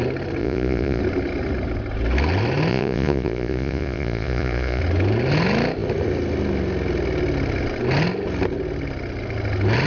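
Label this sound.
car engine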